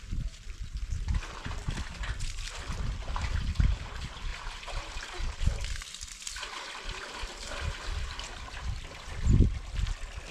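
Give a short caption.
Water trickling and splashing steadily, with irregular low thumps throughout.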